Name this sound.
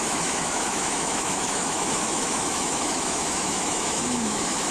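river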